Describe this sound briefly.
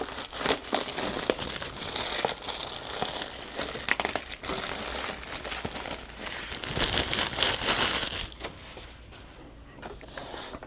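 Clear plastic shrink wrap crinkling and tearing as it is peeled off a cardboard box by hand, in several bursts.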